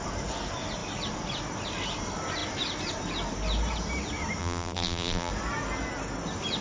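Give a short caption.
Outdoor ambience: many short bird chirps and calls throughout, over a steady high hiss and a low rumble.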